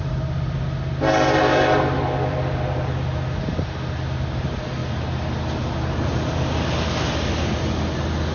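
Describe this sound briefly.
Approaching Norfolk Southern freight train led by the Reading heritage-unit locomotive (an EMD SD70ACe), its diesel engines rumbling steadily and growing louder.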